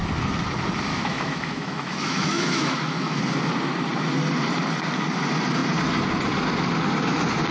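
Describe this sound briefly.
A 2005 Dodge Ram 1500's 4.7-litre V8 running.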